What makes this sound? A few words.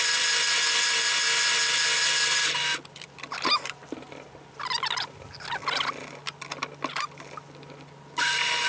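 metal lathe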